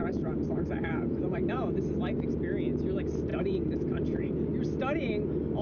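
Steady low rumble of a moving car heard from inside the cabin, with a voice going on over it.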